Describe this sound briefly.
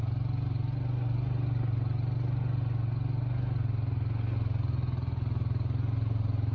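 A vehicle's engine running at a steady low drone while driving along a rough dirt trail, with road and ride noise over it.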